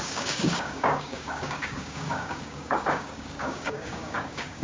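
Kitchen background with faint voices and a few short knocks or clatter, the loudest about a second in and about three seconds in. A hiss stops just under a second in.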